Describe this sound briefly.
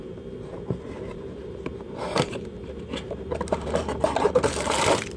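Cardboard box being handled and opened: the inner box rubs and scrapes as it slides out of its sleeve.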